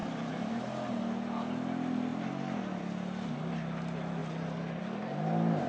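Ferrari F430 Spider's 4.3-litre V8 running at low speed while manoeuvring. It idles with a brief throttle blip about two seconds in that settles to a lower idle, then a short, louder rev that rises and falls near the end.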